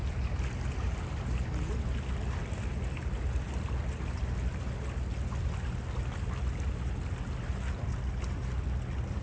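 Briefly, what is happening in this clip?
Steady wind rumbling on the microphone, with water washing past the hulls of a catamaran under way.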